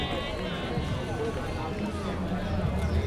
Torinranta, Oulu, Finland - Friday evening at the waterfront, Oulu
During warm summer evenings people like to gather around at the waterfront next to the market square of Oulu. Zoom H5, default X/Y module
Manner-Suomi, Suomi, 12 June 2020